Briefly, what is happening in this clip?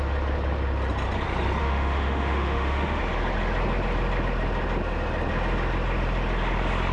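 Caterpillar C15 diesel of a 2006 Peterbilt 379 running steadily at low revs as the loaded B-train rig backs slowly.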